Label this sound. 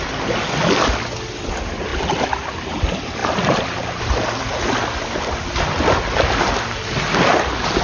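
waves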